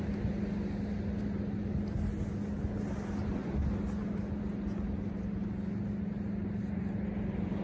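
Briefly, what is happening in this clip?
Surf washing onto a sandy beach as a steady hiss, with a constant low hum underneath.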